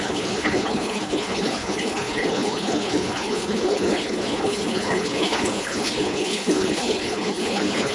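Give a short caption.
Water running steadily from a tap, with splashing and dripping as a soaking-wet husky's fur is scrubbed by hand.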